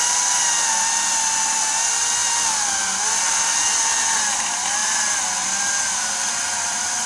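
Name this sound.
chainsaw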